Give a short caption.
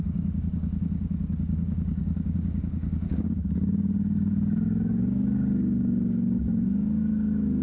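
Polaris Sportsman 1000 ATV engine running at a steady note.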